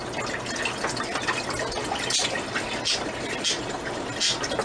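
Chicken broth poured from a carton into a cooking pot: a steady splashing trickle of liquid, with about five brief louder spurts in the second half.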